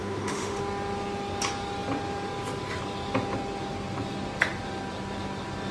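Kitchen knife cutting a carrot on a wooden chopping board: a handful of irregular knocks and clicks, the sharpest about four and a half seconds in, over a steady background hum.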